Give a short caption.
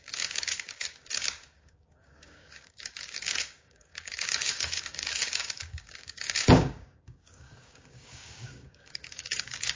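Square-1 puzzle being turned at speed.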